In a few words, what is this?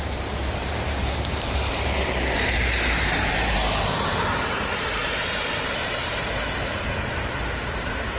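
car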